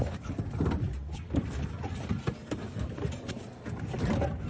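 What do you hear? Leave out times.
Loud handling noise from a phone jostled against clothing: irregular rumbling, rubbing and sharp knocks on the microphone.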